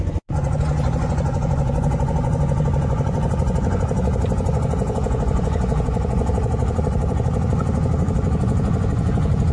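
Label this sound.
boat engine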